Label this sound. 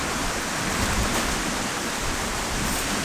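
wind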